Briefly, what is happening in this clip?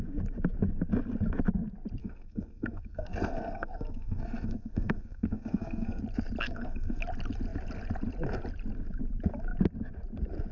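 Muffled underwater noise through the camera's housing: a few knocks and a sharp tap.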